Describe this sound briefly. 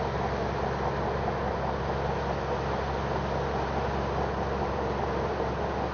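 Shantui crawler bulldozer's diesel engine running steadily under load as the dozer pushes a pile of soil with its blade.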